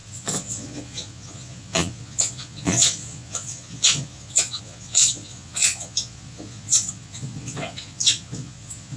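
A person chewing pizza: irregular soft crunches and mouth clicks, about one every half second.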